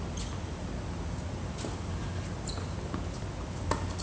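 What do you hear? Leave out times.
Tennis rally on a hard court.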